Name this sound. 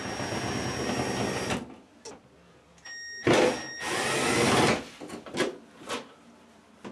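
cordless drill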